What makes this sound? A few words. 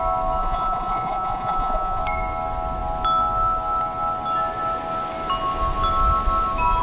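chimes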